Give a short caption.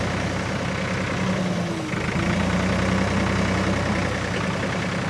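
Forklift engine running while driving, its note shifting up and down.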